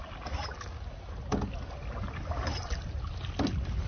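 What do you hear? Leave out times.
Canoe paddle strokes.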